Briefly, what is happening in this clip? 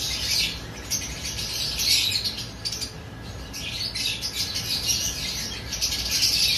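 A flock of lovebirds in an aviary chirping and chattering all at once: a continuous high-pitched chorus of overlapping calls.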